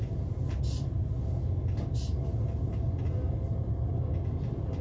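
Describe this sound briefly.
Steady low rumble of a double-deck S-Bahn push-pull train running on the rails, heard inside the driving cab of the control car as the train leaves the station. Scattered sharp clicks come from the wheels crossing points and rail joints.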